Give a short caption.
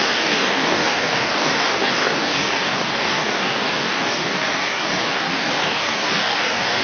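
Heavy rain falling steadily on puddled ground, a continuous even hiss.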